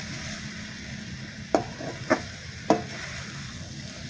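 Beef and onion masala sizzling in a wide metal pan as it is stirred with a spoon, with three sharp knocks of the spoon against the pan about half a second apart around the middle.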